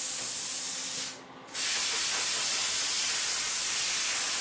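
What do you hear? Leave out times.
Hand-held plasma cutter cutting a circle out of metal plate.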